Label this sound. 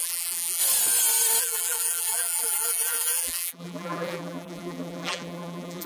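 angle grinder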